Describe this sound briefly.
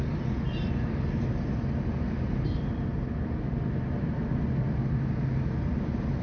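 Engine and road noise heard from inside a moving bus: a steady low engine drone under the rush of tyres and traffic.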